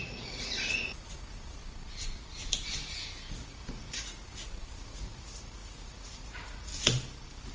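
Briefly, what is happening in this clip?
Small paring knife cutting and scraping the green rind off a watermelon: scattered faint scrapes and sharp clicks.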